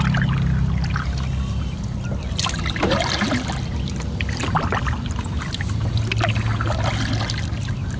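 Kayak paddle strokes in calm lake water, with water trickling and dripping off the blade and a few small splashes as the kayak is turned.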